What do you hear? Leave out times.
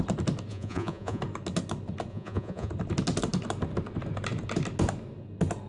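Steady typing on a computer keyboard, quick keystrokes clicking one after another.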